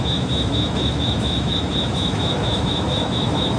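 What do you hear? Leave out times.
An insect chirping steadily: an even, high-pitched pulsing call that keeps on without a break, over a faint hiss.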